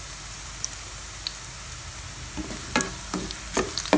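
Minced garlic and onion sizzling in hot oil in a frying pan. From about two and a half seconds in come repeated knocks and scrapes of a spatula stirring them against the pan.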